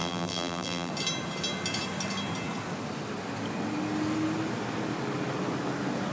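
Railroad grade-crossing bell ringing about three strokes a second while the gate arms rise, stopping about two and a half seconds in. Underneath, a steady rumble from the departing train and road traffic, with a faint engine hum from vehicles starting across later on.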